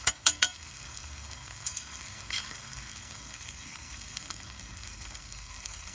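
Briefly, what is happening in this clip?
Wild rice toasting in a hot enamelled cast-iron Dutch oven, sizzling steadily.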